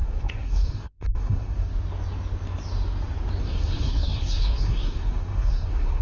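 Small birds chirping repeatedly in the background, with a burst of quick high chirps in the second half, over a steady low hum. The sound cuts out completely for a moment about a second in.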